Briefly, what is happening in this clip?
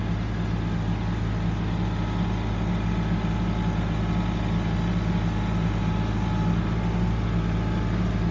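Compact tractor engine running steadily under load as the tractor drives closer, growing gradually louder.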